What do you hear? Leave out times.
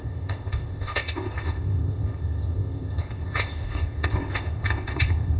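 Light metallic clicks and ticks of ARP 12-point flywheel bolts being threaded by hand through a steel flexplate into the crankshaft, scattered irregularly, over a low steady hum.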